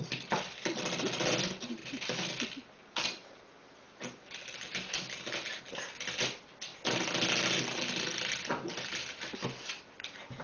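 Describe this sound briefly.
Spring door stopper rattling and twanging against the baseboard as a puppy paws and bites at it, in irregular bursts of rapid clicking with short lulls.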